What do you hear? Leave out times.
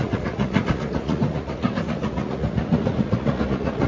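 Steam train, a black locomotive hauling carriages, passing at running speed with a rapid, steady rhythmic beat.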